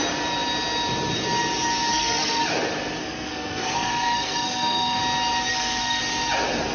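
Hydraulic test bench's electric motor and pump running with a steady whine while it drives a telescopic hydraulic cylinder. The whine cuts out about two and a half seconds in and comes back a second later, and there are hissing swishes now and then.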